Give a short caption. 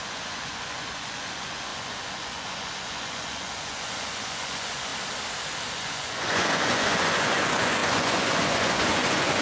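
Tall waterfall plunging down a rock face.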